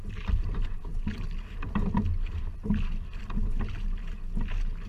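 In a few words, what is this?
canoe paddle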